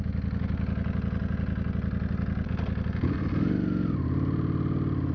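Ducati Panigale V4 S superbike's V4 engine running at low revs with an even, pulsing note. About three seconds in it revs up as the bike pulls away, then holds a higher, steady note.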